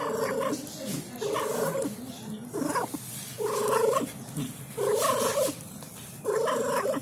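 A cat crying in short, evenly repeated calls, about seven of them at a little over one a second, beside a mother cat and her newborn kittens.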